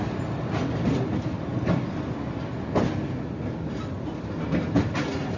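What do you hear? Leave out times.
Passenger train running at speed through a junction, heard from aboard the coach: a steady rumble of the wheels with irregular sharp clacks as they cross rail joints and points.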